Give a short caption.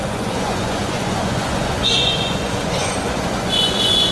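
Steady outdoor street and traffic noise with faint voices in the background.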